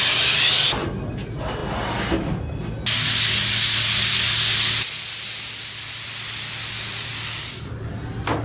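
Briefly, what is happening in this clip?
Hand sanding of a foam surfboard blank: an abrasive pad rubbed along the rail and over the deck, giving a loud hissing scrape.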